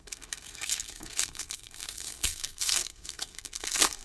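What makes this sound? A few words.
card pack wrapper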